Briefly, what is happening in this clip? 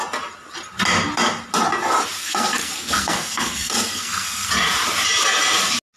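Metal spoon stirring and scraping mushroom pepper fry around a non-stick kadai, the masala sizzling.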